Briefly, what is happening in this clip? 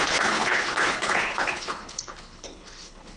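Audience applauding.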